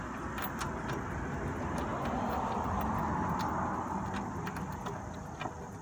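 A passing vehicle, its sound swelling to a peak midway and fading again, with a few scattered clicks from a hand socket wrench turning a bolt.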